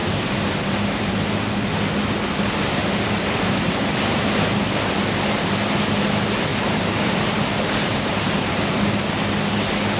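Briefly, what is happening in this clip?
A sightseeing icebreaker ship underway on open sea: a steady rush of wind and water along the hull, with a constant low engine hum underneath.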